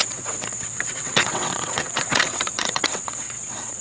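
Steady high-pitched insect trill, with scattered short clicks and scuffs on top, most of them in the middle of the stretch.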